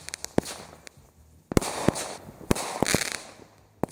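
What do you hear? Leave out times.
Consumer fireworks going off.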